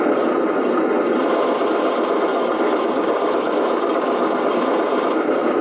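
Simulated tank engine sound running steadily, played by a remote-control model tank's onboard sound unit through a small speaker.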